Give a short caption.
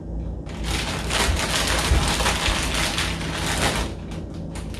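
Two light knife taps on a plastic cutting board.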